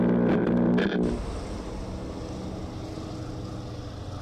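A loud crackling, buzzing burst for about the first second, giving way to a steady low engine rumble.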